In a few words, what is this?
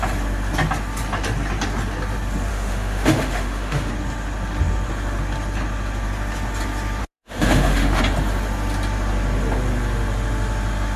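backhoe loader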